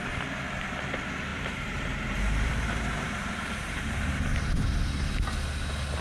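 Off-road vehicle engine running at low speed as it climbs a rocky trail, pulling harder from about two seconds in. Two sharp knocks come about a second apart near the middle.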